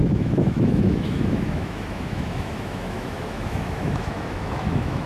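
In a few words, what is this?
wind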